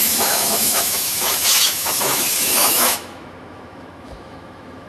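Compressed air hissing from a blow gun as chips are blown off a metal lathe's bed, surging a little, then cutting off suddenly about three seconds in.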